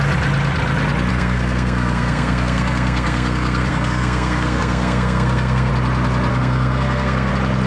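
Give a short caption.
1972 Porsche 911T 2.4's air-cooled flat-six engine idling steadily.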